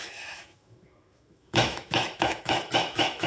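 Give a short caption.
Kitchen knife cutting on a wooden cutting board: slower, uneven cuts through a ginger root.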